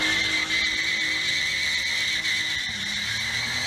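Cadillac ATS sedan doing a burnout: the rear tyres spin and squeal steadily as a high screech, with the engine held at high revs underneath. The engine note dips about three seconds in.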